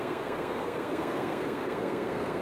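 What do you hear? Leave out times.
Ocean surf breaking on a sandy beach.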